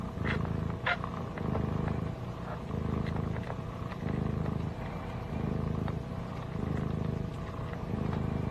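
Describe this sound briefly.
Siberian mother cat purring steadily at close range while lying with her newborn litter just after giving birth.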